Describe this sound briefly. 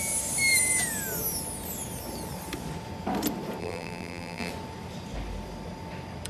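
High-speed dental handpiece whining as its bur smooths the abutment preparation on a model tooth.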